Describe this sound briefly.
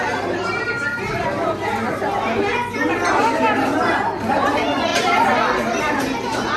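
Crowd chatter: many people talking over one another at once.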